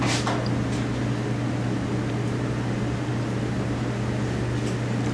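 Steady low hum of a running electric fan, with a brief rustle about half a second in and a few light ticks near the end.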